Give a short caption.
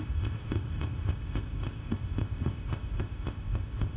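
Spirit box sweeping the AM band: a steady low hum and hiss of static, broken by three brief snatches of radio sound.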